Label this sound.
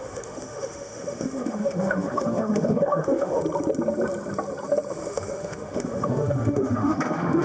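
scuba bubbles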